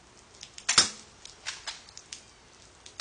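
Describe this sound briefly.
Airsoft Beretta Storm rifle shooting at aluminium cans.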